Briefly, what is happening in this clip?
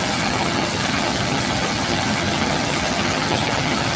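Steady rushing of Hemlock Falls, a small cascading waterfall pouring into its pool, even and unbroken throughout.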